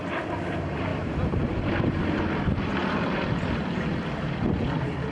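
Two propeller aerobatic planes flying a display in formation, their engines droning steadily overhead, with wind buffeting the microphone.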